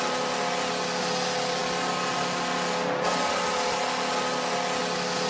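Buffalo Sabres arena goal horn blaring in a long, steady blast, with one brief break about three seconds in.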